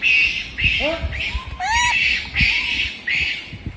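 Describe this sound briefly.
Animal calls: repeated bursts of high, squeaky chirping calls.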